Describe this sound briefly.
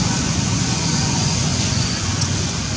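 Outdoor ambience with a steady low rumble.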